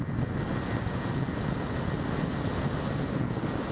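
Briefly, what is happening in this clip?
The EasyStar 2 RC plane's 1400kv brushless electric motor spinning a 7x6 propeller at a steady cruise, mixed with wind rush on the onboard camera's microphone. A faint, thin high whine runs under it.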